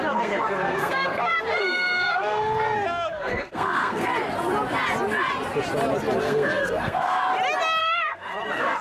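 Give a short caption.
Many voices of a football sideline crowd shouting and calling over one another.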